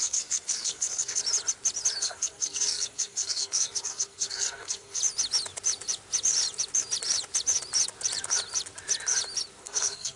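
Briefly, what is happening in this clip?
Common kingfisher in its nest burrow.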